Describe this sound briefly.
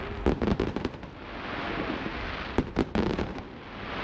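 Fireworks display going off in quick succession.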